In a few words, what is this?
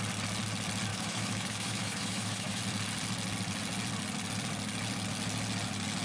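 race engine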